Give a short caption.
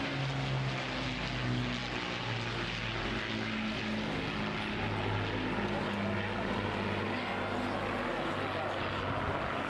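Avro Lancaster bomber flying past with its four Rolls-Royce Merlin piston engines and propellers droning loudly and steadily.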